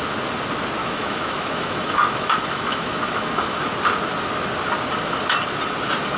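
A steady, even mechanical-sounding noise with a faint held tone in it, broken by about five short sharp clicks or knocks.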